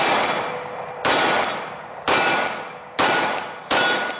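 Colt 1911 Government .45 ACP pistol firing five +P rounds in steady succession, about a second apart, each sharp report followed by a long fading echo.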